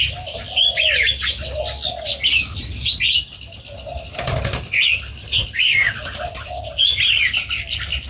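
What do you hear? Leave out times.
Many birds chirping and chattering in quick high notes, over a dove cooing in a steady series of low notes.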